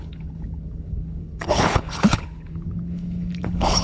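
A metal bait pump (prawn pump) drawing water and mud out of a mud prawn hole, with two short wet sucking, squelching bursts, one about two seconds in and one near the end. A low steady hum runs underneath.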